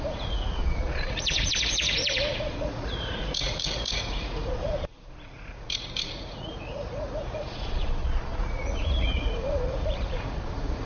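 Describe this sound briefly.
A looped background recording of birds chirping and calling.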